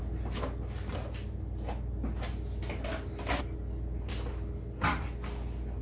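A few sharp clicks and knocks of plastic RC model cars being handled and set down, the loudest about five seconds in, over a steady low hum.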